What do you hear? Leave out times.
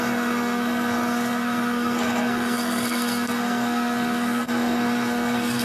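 Benchtop drill press switched on and running at a steady hum while drilling holes through a piece of thin leather.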